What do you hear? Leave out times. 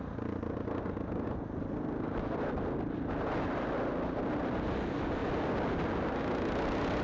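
Motorcycle being ridden at road speed: the engine runs steadily under a loud rush of wind and road noise.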